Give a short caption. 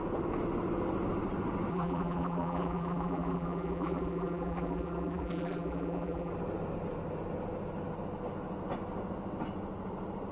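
SP42 diesel locomotive running as it slowly hauls a single passenger coach past.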